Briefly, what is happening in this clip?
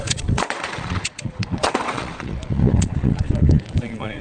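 A line of 9 mm M9 service pistols firing: about a dozen sharp shots at uneven spacing, some close together, each trailing a short echo.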